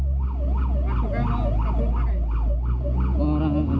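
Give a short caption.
Fire truck siren on a fast yelp.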